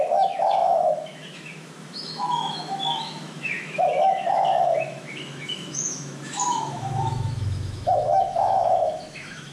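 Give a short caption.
Spotted dove (derkuku) cooing over and over: a short bent note.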